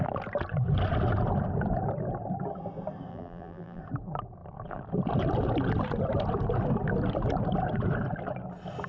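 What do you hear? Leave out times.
Scuba diver breathing through a regulator underwater, heard through the camera.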